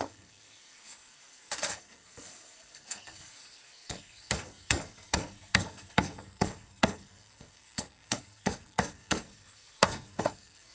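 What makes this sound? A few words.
hand saw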